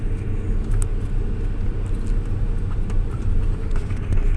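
Car driving along a road, its engine and tyre rumble heard from inside the cabin as a steady low rumble with a faint steady hum.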